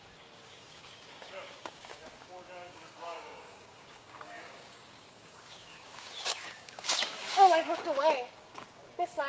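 A disc golf disc clipping trees in flight: two sharp knocks about half a second apart just past the middle. Around them is quiet woodland ambience with faint voices, and a voice speaks briefly right after the knocks.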